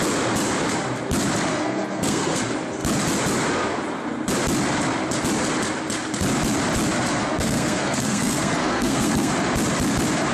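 Fireworks going off: a steady rushing noise with irregular sharp bangs and pops, about one or two a second, thinning out near the end.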